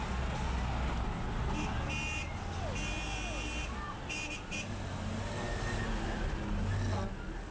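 Fire truck engines running with a low rumble, and a series of about five high-pitched horn blasts two to five seconds in, the longest lasting about a second, over voices.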